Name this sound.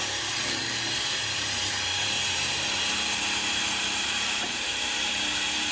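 drill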